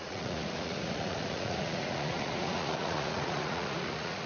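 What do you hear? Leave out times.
Heavy ocean surf breaking and washing up a sandy beach in a continuous rushing roar that swells as bigger waves come in, with wind on the microphone.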